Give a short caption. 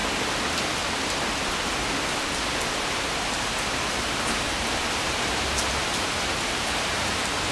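Steady rain of a thunderstorm falling, an even hiss with a few sharp drip ticks close to the microphone.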